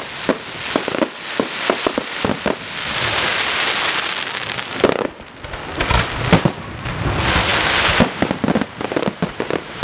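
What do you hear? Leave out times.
Aerial fireworks display: sharp shell bursts bang one after another over long stretches of dense crackling.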